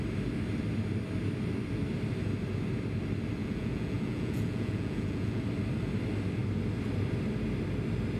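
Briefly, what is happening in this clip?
Steady cabin noise inside a Boeing 737-800 airliner descending on final approach: a constant low rumble of airflow and engines, with a faint steady whine above it.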